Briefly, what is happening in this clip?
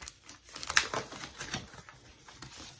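Small paper cards and packaging being handled by hand: a run of irregular light clicks and rustles.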